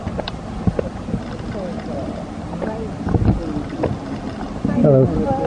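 Footsteps on a dirt forest trail at walking pace, a step about every half second, with a louder thump about three seconds in. A person's voice is heard briefly about four and a half seconds in.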